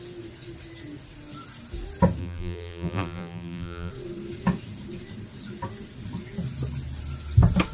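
About five faint, sharp clicks and taps, spaced unevenly, the last two close together near the end. They come from a small metal hand tool working at the solder-filled pin holes of a Honda ECU circuit board during desoldering.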